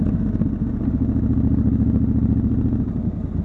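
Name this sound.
motorcycle engine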